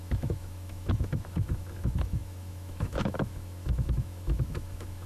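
Typing on a computer keyboard: an irregular run of dull keystroke knocks, over a steady low electrical hum.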